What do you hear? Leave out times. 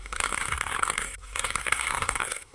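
Dual-coil vape dripper being fired and drawn on: the freshly dripped coils sizzle and crackle while air hisses through the airflow.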